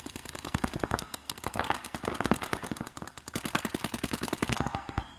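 Paintball markers firing rapid strings of shots, many pops a second and often overlapping, with no let-up through the stretch.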